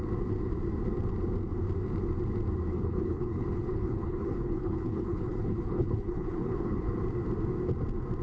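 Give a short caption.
Steady road and engine noise inside a car cabin at highway speed, picked up by a windshield dashcam's microphone, mostly low rumble, with a faint, steady, high-pitched tone above it.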